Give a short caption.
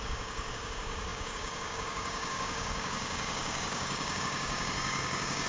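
1989 Mazda B2600i's 2.6-litre fuel-injected four-cylinder engine idling steadily, heard close up from the open engine bay.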